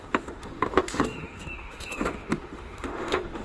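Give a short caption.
Close handling noise of a fishing kayak and tackle: scattered clicks, knocks and rattles of rod, reel and lure against the plastic hull while a smallmouth bass is unhooked from a topwater lure in the angler's lap.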